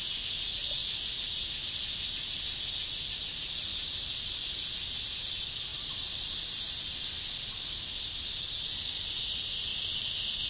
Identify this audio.
This was recorded in 2009 in a forest near Mulu in Sarawak, Malaysia (Borneo island).